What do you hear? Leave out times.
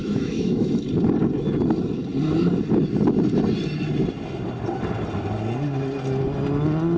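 Opel Adam R2 rally car's four-cylinder engine at high revs on gravel.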